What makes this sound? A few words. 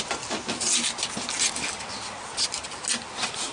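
masking tape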